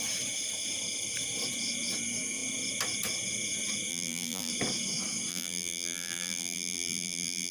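Steady high-pitched insect chorus, with a few sharp clicks about three seconds in and again near five seconds.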